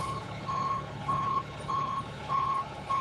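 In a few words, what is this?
backup alarm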